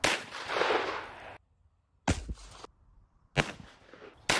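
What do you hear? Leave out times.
Taurus Tracker 627 .357 Magnum revolver firing full-power .357 Magnum rounds: six sharp reports.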